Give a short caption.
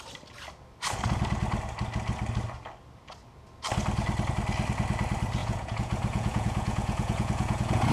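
1971 Honda CL175's parallel-twin engine kick-started after a decompression kick.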